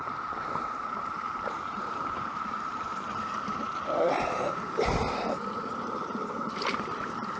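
Steady high-pitched drone of a Brood X periodical cicada chorus over a trickling creek. About three and a half seconds in there is a splash and sloshing as the bass is let back into the water, and a single sharp click near the end.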